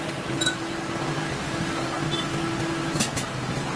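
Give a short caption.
Truck engine running steadily to power a truck-mounted crane as it lifts a heavy load, with several short bursts of rapid clicking.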